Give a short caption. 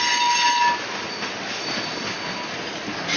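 Freight train's cars (covered hoppers and a centerbeam lumber flatcar) rolling past, steel wheels rumbling and clattering on the rails.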